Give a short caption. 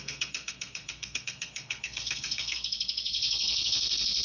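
Prinia (prenjak) singing.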